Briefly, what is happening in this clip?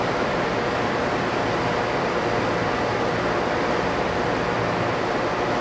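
Steady machinery hum and rushing noise, even and unbroken, with a few faint steady tones in it, from equipment running in a railway depot shed beside a parked train.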